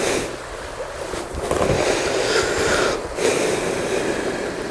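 Wind buffeting the microphone in uneven gusts, over the rush of a shallow river running over stones.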